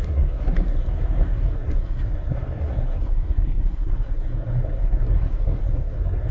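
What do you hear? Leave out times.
Steady low rumble of a vehicle moving slowly along a street: engine and road noise, with a faint steady hum above it.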